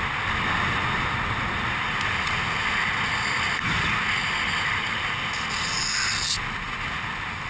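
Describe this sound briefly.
Steady rush of wind over the microphone and the rumble of longboard wheels rolling fast on asphalt during a downhill run.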